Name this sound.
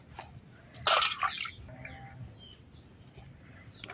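dough handling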